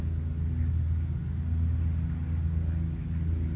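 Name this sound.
golf club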